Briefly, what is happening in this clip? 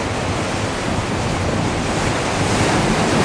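Twin-engine jet airliner on final approach and touchdown.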